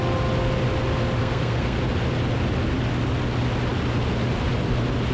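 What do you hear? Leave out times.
Cessna 185 floatplane in cruise heard from inside the cabin: a steady engine and propeller drone with a constant low hum under a broad rush of airflow.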